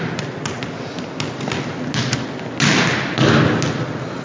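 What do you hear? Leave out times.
Volleyballs struck by hand and bouncing on a hardwood gym floor.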